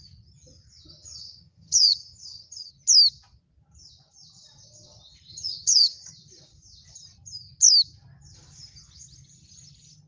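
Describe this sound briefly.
Female white-eye (pleci) calling.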